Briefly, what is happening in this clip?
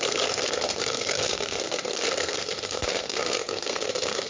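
Corn popping in a popcorn machine's stirred kettle as a dense crackle of many pops.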